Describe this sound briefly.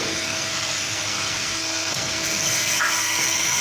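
CNC hydraulic tube-punching machine at work.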